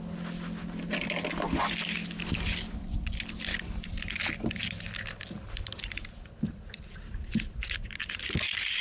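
Clinking, clicking and rattling of fishing tackle being handled while a lure is changed, with a steady low hum that fades about five and a half seconds in.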